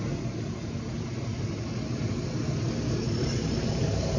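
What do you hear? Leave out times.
A low, steady mechanical rumble that slowly grows louder.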